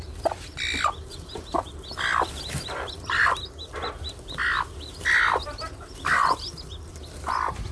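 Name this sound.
chicken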